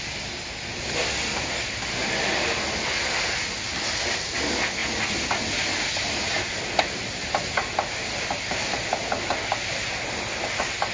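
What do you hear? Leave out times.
High-pressure washer spraying water against a truck, a steady hiss with many short crackling clicks scattered through it.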